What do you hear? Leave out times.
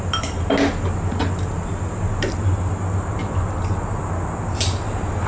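A few scattered light clicks and knocks of kitchen utensils being handled, including metal kitchen shears set down on the counter.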